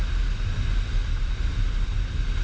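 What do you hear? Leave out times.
Loud, steady roar inside a C-17's cargo hold in flight with the rear ramp open: rushing air and the jet engines make a heavy low rumble, with faint steady whines above it.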